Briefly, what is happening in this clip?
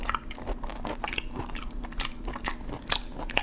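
Close-miked eating of a large cooked prawn: biting, chewing and sucking at the shell and meat.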